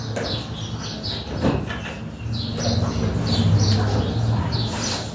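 Small birds chirping, a run of quick falling chirps repeating several times a second. About two and a half seconds in, a steady low hum joins underneath.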